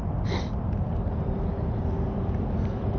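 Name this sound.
ambient rumble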